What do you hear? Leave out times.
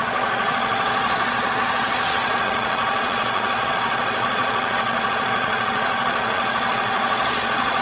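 Kubota ER470 combine harvester running steadily while its header takes in typhoon-flattened rice.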